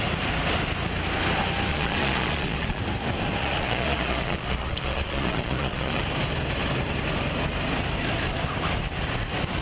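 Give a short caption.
Sodi RT8 rental kart's single-cylinder engine running at racing speed, heard from the onboard camera, with its revs rising and falling through the corners. The level dips briefly a few times.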